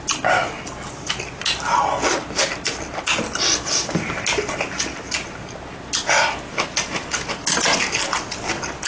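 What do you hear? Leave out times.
Close-miked eating sounds: chewing and lip smacking with many short, sharp clicks, and now and then chopsticks or a spoon tapping a dish or bowl.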